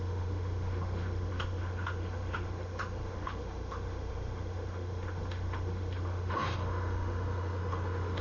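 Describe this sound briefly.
Light, irregular clicks of wooden chopsticks against a takeout tray while picking up stir-fried gopchang, over a steady low hum.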